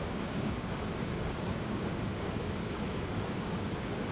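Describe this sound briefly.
Small waterfall splashing into a rocky pool, a steady rushing of falling and churning water.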